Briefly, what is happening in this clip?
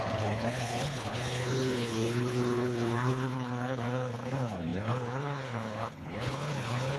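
Enduro motorcycle engines revving hard and unevenly under load on a steep dirt hill climb, the pitch wavering up and down with the throttle.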